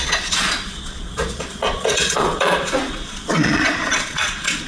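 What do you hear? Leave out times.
Ratchet wrench clicking and metal tools clinking against bolts, in irregular short runs, as exhaust manifold bolts are loosened.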